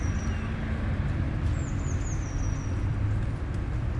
Tierney Rd, London, UK - Sunday Street Ambience
Recorded on a rainy sunday in London, Streatham/Brixton Hill